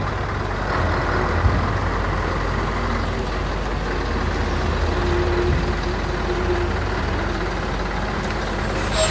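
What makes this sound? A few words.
truck engine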